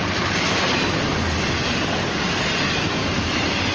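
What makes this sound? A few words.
freight train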